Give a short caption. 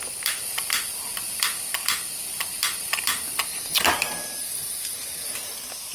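Repeated sharp clicks of a piezo click lighter being triggered at the burner of a portable gas camping stove, about a dozen at uneven spacing while the gas fails to catch.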